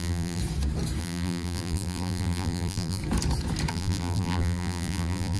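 Light, irregular clicking and ticking of a Torx T10 screwdriver turning out small screws from the plastic housing of a power folding mirror's motor mount, over a low steady hum.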